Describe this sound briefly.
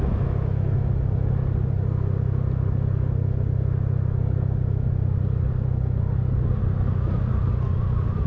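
Vehicle engine running steadily while driving along a road, a continuous low drone with road and wind noise.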